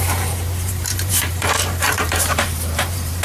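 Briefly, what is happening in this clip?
Small plastic model-kit parts clicking and clacking as they are handled, pulled apart and snapped together: scattered short clicks.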